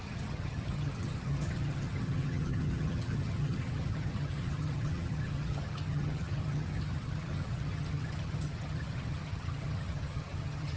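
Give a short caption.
Steady rain falling during a thunderstorm, with low rolling thunder rumbling throughout.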